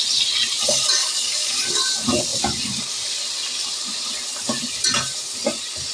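Cubed potatoes sizzling in hot oil with fried onions, stirred with a slotted spoon that clinks against the metal pot a few times, mostly around four and a half seconds in.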